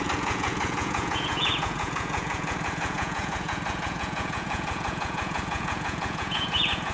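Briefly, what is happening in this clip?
Diesel engine of a homemade mobile rice-milling machine running steadily, with a rapid, even knock from its firing strokes.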